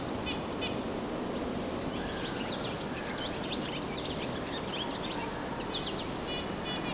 Soundscapes > Nature
Red-breasted nuthatch / sittelle à poitrine rousse Tascam DR-60 LOM Uši Pro (pair)